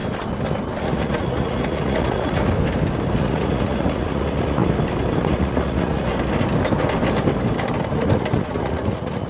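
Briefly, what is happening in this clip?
Coleman KT196 go-kart's single-cylinder engine running as the kart pulls away and drives off.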